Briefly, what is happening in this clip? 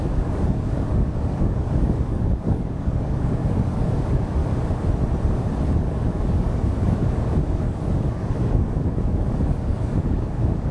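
Loud, steady wind buffeting on the microphone of an action camera mounted on the front of a motorcycle at riding speed.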